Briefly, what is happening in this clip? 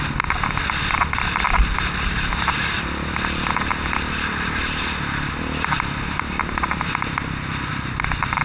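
Off-road motorcycle running under way on a bumpy dirt trail, with wind rushing over the microphone and frequent knocks and rattles as the camera is jolted.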